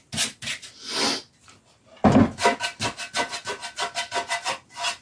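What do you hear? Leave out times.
Wax brush scrubbing antiquing wax onto a lamp in quick back-and-forth flicks.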